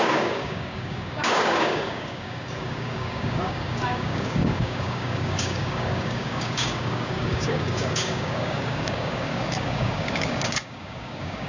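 Two gunshots about a second and a half apart, echoing around an indoor shooting range, followed by a run of small irregular clicks as .22 cartridges are pressed into a pistol magazine, with a louder knock near the end.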